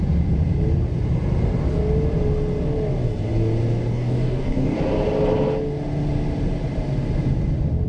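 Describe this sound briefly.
Mazda MX-5 Miata RF's four-cylinder engine heard from inside the cabin, repeatedly rising and falling in revs as the car accelerates and eases off, over a steady low rumble of the car on the wet road.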